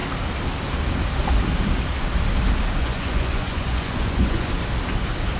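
Steady rain falling, with a low rumble of thunder swelling through the middle.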